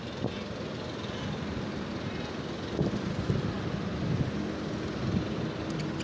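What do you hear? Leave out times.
Steady outdoor background noise with a low hum and wind on the microphone.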